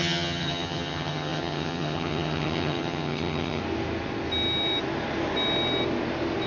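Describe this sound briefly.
Škoda Enyaq iV power tailgate with its factory warning tone switched on: a sharp latch click.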